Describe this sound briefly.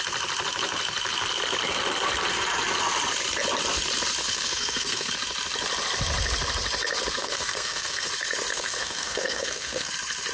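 Live-steam model Mercer traction engine running steadily under steam: a soft continuous hiss of steam with light, irregular clicks from the small brass cylinder and valve gear, the engine holding its pressure.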